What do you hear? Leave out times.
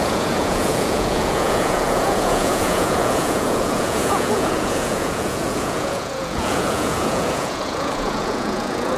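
Steady rushing noise of hot-air balloons being inflated and heated, with propane burners and inflator fans running, and crowd voices mixed in.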